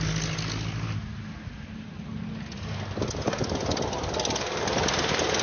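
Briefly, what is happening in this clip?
Vintage racing cars passing one after another on a circuit.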